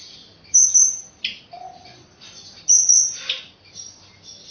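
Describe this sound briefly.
Blue-crowned hanging parrots (serindit) calling.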